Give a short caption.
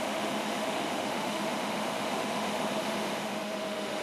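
Diesel engine of a Mercedes-Benz loader-crane truck running steadily, with a constant hum, driving the crane's hydraulics while it lowers a heavy load.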